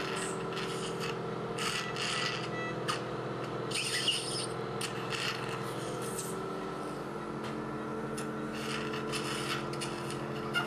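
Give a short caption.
Surgical suction unit running with a steady hum, with irregular hissing spells as the suction tip draws blood and fluid from a French bulldog's mouth during soft palate surgery.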